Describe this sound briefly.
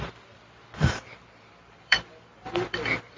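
Scattered soft clicks and taps of a metal fork against a glass plate and through a pile of noodles as food is picked at.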